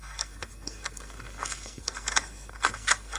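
Irregular light clicks and taps of a hard plastic speaker housing being turned over and pressed at its seam by hand.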